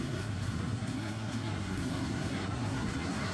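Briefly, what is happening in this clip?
John Deere X9 1100 combine harvester running under load while harvesting corn, its engine and threshing machinery making a steady, continuous drone.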